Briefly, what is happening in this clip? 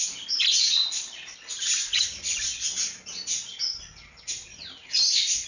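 Budgerigars chattering in clusters of short, high chirps and squawks.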